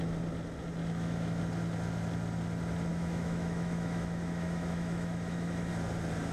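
Single-engine light aircraft's piston engine and propeller running at takeoff power, a loud steady drone, heard from inside the cockpit during the takeoff roll.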